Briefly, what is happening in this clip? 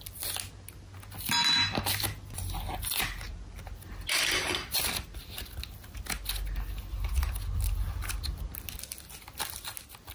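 Slime squeezed out of squeeze-toy containers and worked by hand, with bursts of rapid crackling and popping clicks.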